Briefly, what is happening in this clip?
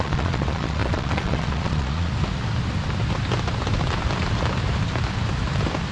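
Steady rain falling, a constant hiss full of small drop ticks, with a low rumble underneath.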